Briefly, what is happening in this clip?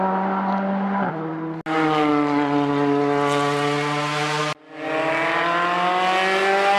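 Rally car engines at high revs as the cars drive past, three cars one after another with an abrupt cut to each. The first drops in pitch briefly, as on a gear change.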